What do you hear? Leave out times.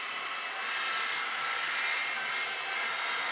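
HO-scale model diesel locomotives running along the layout track: a steady whirring hiss, growing louder as the train approaches.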